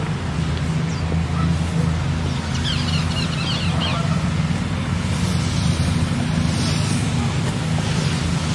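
Outdoor ambience: a steady low hum under a noisy background, with a brief burst of small birds chirping about two and a half seconds in.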